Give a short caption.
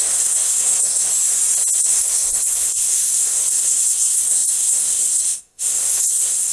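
Aerosol insecticide can spraying wasp killer in four blasts.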